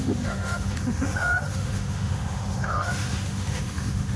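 Geese honking as they fly over: several short honks, about one every second and a half.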